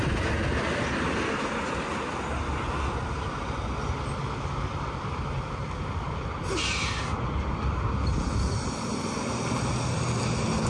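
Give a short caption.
Interstate traffic with heavy trucks passing one after another.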